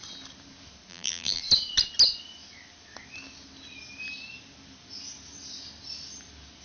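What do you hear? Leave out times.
Yellow lovebird feeding at a plastic seed dish: sharp clicks of its beak on seeds and dish, some in quick runs, over faint soft chirps.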